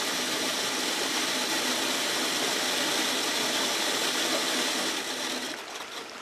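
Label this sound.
fish splashing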